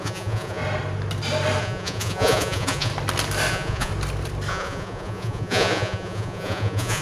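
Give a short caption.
Foil seasoning sachet crinkling and rustling as it is handled and shaken out over a stone mortar.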